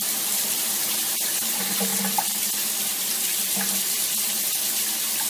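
A steady, even hiss, strongest in the high range, that cuts off suddenly near the end.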